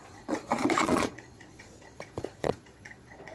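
Light handling noise: a short scraping rustle about a second in, then a few sharp small clicks and taps, one louder click a little past halfway.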